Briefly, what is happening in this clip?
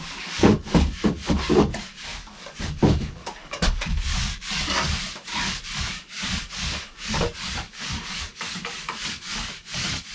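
Wood stain being scrubbed by hand onto a rough-sawn board wall.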